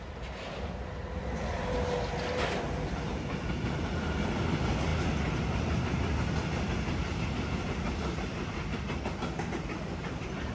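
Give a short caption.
A train passing by on the tracks: a rumble with wheels clattering over the rail joints.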